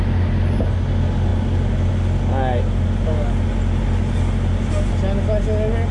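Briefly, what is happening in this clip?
A diesel truck engine idling steadily.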